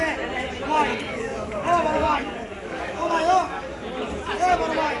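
People talking and chattering.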